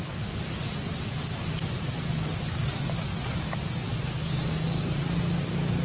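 Outdoor ambience: a steady low hum with a short, high chirp recurring every couple of seconds, and a brief, sharp burst of noise near the end that is the loudest sound.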